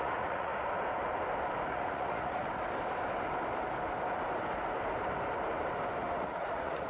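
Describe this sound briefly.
Airbus A380 airliner's four jet engines, Engine Alliance GP7200s, running steadily as it rolls out along the runway after landing.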